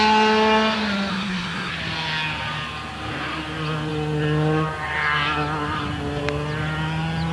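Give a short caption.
Go-kart engines revving.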